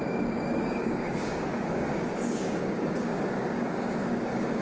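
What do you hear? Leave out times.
Moscow Metro train arriving at an underground platform.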